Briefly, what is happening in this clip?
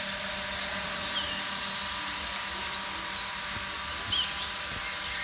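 A steady hum of several held tones, with scattered short bird chirps over it.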